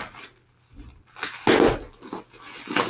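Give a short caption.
Plastic bubble wrap being handled and pulled off a package, crinkling and crackling in several bursts.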